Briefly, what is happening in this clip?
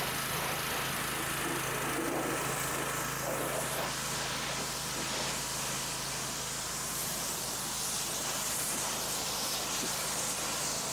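Gas-engine pressure washer running steadily, its high-pressure water spray hissing against a truck's body as the soap is rinsed off.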